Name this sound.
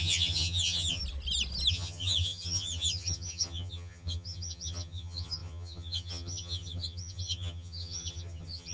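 chicks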